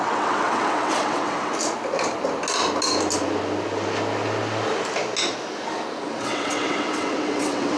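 Scattered light clicks and clinks of hand work on an electrical receptacle: its wires folded and the receptacle pushed into a plastic 4-inch square box. The sharpest clicks come as a close pair a little under two and a half seconds in, with another about two and a half seconds later.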